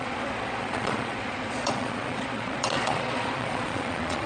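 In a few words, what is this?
cutlery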